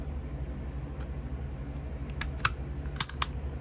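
Makarov pistol's steel slide being worked onto its frame during reassembly, with the trigger guard held down: a handful of light metal clicks, bunched between about two and a half and three and a half seconds in.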